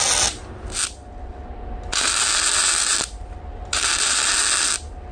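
MIG welder tack-welding a steel frame onto a wood stove's door: bursts of arc crackle, a short one at the start, a brief one about half a second in, then two of about a second each.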